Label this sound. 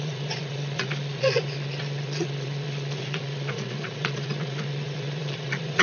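hum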